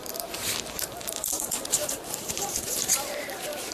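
A tablet being pressed out of a plastic blister pack by gloved fingers: a run of sharp crinkles and crackles of plastic and foil, the loudest about one and a half seconds in and another near three seconds.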